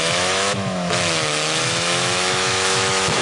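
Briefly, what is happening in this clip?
Ford Escort's engine held at high revs during a burnout, the wheels spinning and smoking against the ground with a steady hiss.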